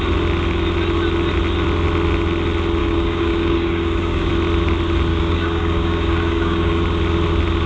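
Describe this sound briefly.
Cessna 172M's four-cylinder Lycoming engine and propeller droning steadily in cruise flight, heard from inside the cockpit.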